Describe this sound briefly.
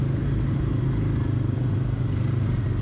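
Quad (ATV) engine running steadily while riding.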